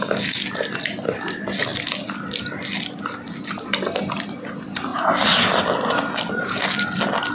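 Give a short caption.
Close-miked chewing and biting of fried fish and rice eaten by hand, with crunches and wet mouth clicks coming irregularly all the way through. A steady low hum runs underneath.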